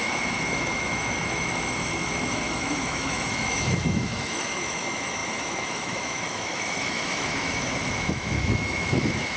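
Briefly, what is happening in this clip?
An engine running steadily with a constant high whine.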